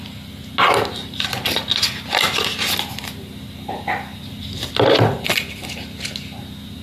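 Smartwatch packaging being unwrapped and handled: the plastic sleeve and paper packing rustling in a run of short bursts from about half a second in, then another loud burst about four and a half seconds in.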